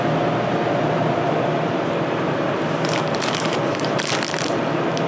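Plastic candy wrapper of a Reese's peanut butter cup crinkling in the hands, in a run of short crackles starting about two and a half seconds in, over a steady background hum.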